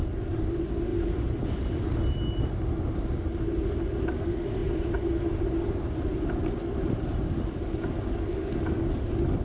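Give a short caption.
Bicycle riding along a road: a steady rushing of wind on the microphone and tyre noise, with a steady hum.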